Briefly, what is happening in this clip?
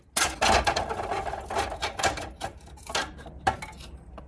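Small metal parts clicking and rattling close up: a nut spun off a rusty threaded bolt by hand, giving a long run of fast, dense clicks.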